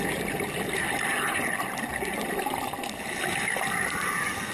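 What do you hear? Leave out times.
Muffled underwater noise picked up through a camera housing.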